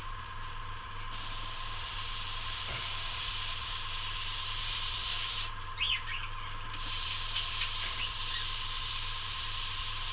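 Airbrush hissing as it sprays paint, over the steady hum of a running airbrush compressor. The spray comes on about a second in, stops for about a second around five and a half seconds in, then resumes.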